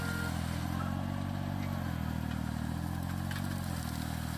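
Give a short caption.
Green Climber LV600 remote-controlled slope mower with its Kohler engine running under load while the mulching head chews through dense brush.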